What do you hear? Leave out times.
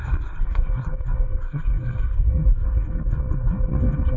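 Strong wind buffeting the microphone, a steady low rumble with gusts.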